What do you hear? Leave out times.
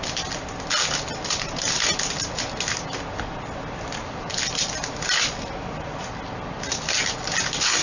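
Foil wrappers of trading-card packs crinkling and tearing as the packs are opened, with the cards handled and slid against one another; irregular sharp crackles throughout.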